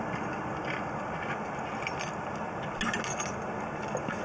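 Steady background noise with a few short, sharp clicks or knocks, the loudest about two and a half seconds in and a couple of smaller ones near the end.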